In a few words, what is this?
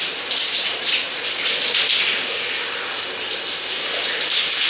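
sauna stones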